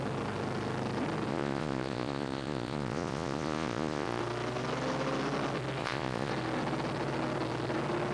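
Race truck's engine running hard under load, heard from inside the cab, its pitch falling and rising through the laps. There is a short sharp click about five and a half seconds in.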